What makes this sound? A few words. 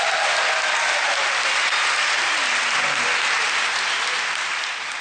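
applause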